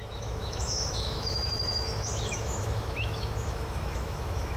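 Outdoor nature ambience: birds chirping and calling in short high notes over a steady low rumble and hiss.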